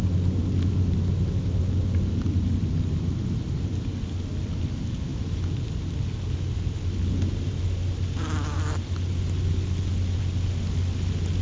Mariánské Radčice, Tschechische Republik - Meadow near Libkovice
Unknown crackling in the beginning(ants?), then a powered glider starts to spin around.